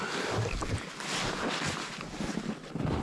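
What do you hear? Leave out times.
Footsteps in snow, irregular steps with rustling of clothing and gear close to the microphone.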